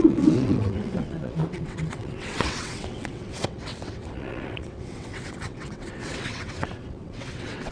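Pages of a paperback book being turned and rustling, with scattered light handling clicks, as the reader leafs through in search of a page.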